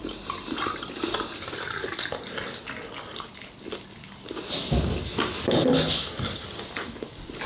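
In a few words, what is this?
pouring beer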